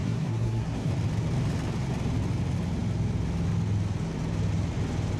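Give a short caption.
Steady low rumble inside an Airbus A320 cockpit during the landing roll: engine noise and the airliner's wheels running on the runway.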